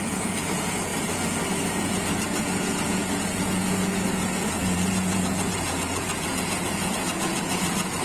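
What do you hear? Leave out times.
Kubota Harvesking tracked combine harvester working through rice paddy: its diesel engine runs steadily along with the din of the cutting and threshing gear.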